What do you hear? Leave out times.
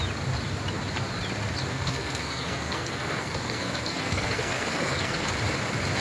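Wind rustling steadily through a bamboo grove.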